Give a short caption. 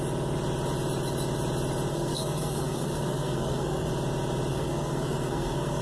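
Cat purring steadily, a low continuous rumble that swells and eases with each breath, while an adult cat licks a kitten's head.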